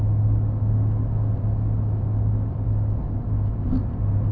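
Steady low drone of engine and road noise heard inside the cabin of a moving 1994 Honda Civic, with a faint click near the end.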